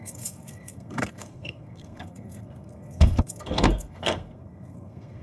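A bunch of keys jangling in a few short bursts, the loudest run about two and a half to four seconds in.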